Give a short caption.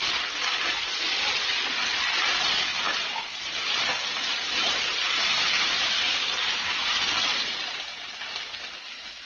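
Malabar spinach, potatoes and taro frying in oil in a kadai with a soft, steady sizzle, while a wooden spatula stirs the leaves through, scraping against the pan.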